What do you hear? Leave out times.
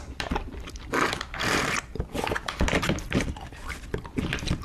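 Close-miked candy being bitten and chewed.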